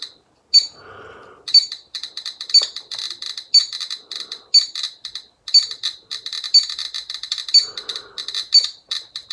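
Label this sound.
Geiger counter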